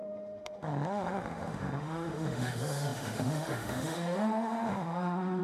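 Rally car engine running hard. About half a second in, a steady held note gives way to revs that rise and fall sharply again and again, as with gear changes and lifting off, with a hiss of tyre noise over the engine in the middle.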